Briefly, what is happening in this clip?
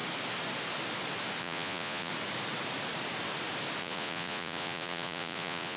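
Pink noise test signal from a home-theatre calibration disc, played in phase through the left and right front speakers so that it should seem to come from between them.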